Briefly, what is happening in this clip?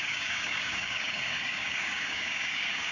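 DCC sound decoders in two model Class 37 diesel locomotives play a steady English Electric diesel engine drone through their small onboard speakers.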